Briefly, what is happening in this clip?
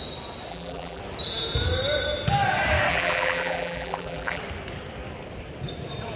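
Volleyball play in a reverberant gym: several sharp hits of the ball, short high squeaks of sneakers on the hardwood floor, and players shouting calls.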